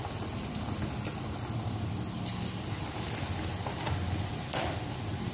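Gram-flour pakora batter deep-frying in hot oil in an iron karahi, sizzling steadily with a fine crackle as fresh spoonfuls go in. A single sharp click about four and a half seconds in.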